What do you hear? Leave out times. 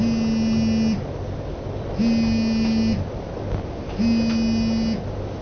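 Mobile phone buzzing on vibrate with an incoming call.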